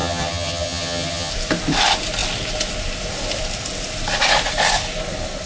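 Battered fish fillets sizzling steadily in hot olive oil in a nonstick frying pan, the oil now up to frying heat. A spatula scrapes and moves the fillets a couple of times, about two seconds in and again around the fifth second.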